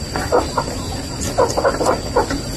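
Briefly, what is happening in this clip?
Chickens clucking softly, with short calls scattered irregularly throughout.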